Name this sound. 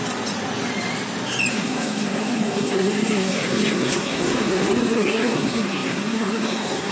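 colouring on paper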